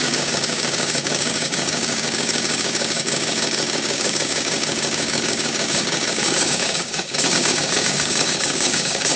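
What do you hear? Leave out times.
Stuart Triple model triple-expansion steam engine running: a fast, rhythmic exhaust beat over a steady hiss.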